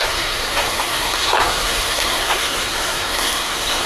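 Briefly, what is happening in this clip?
Shaved steak, peppers and onions sizzling faintly on a hot flat-top griddle, with a few light clicks of metal spatulas against the griddle.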